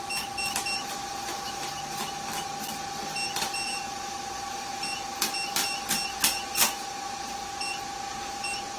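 Short high-pitched key beeps, often in quick pairs, and light clicks as the settings on a diode laser machine's touchscreen are tapped up and down, with a cluster of louder clicks about four and a half to six and a half seconds in. A steady high tone from the machine runs underneath.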